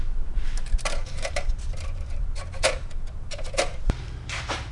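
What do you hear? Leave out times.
Metal engine parts and hand tools being handled during engine reassembly: a busy run of clicks, taps and rubbing.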